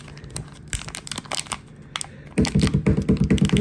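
Small foil blind-bag pouch crinkling and crackling in the fingers as it is pulled at and twisted in an attempt to tear it open. The pouch resists tearing. The crackles are sparse at first, then turn loud and dense about two and a half seconds in.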